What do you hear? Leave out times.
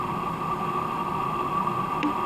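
Steady mechanical hum with hiss and a few faint clicks.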